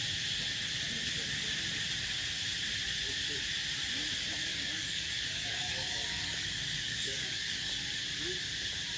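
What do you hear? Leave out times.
A steady, high-pitched insect chorus droning without a break.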